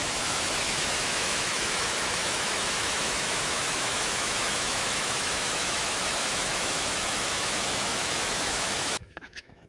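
Steady, even roar of falling water from a waterfall, which cuts off abruptly about nine seconds in, leaving only a few faint clicks.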